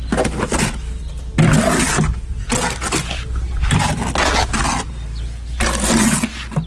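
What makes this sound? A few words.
trowel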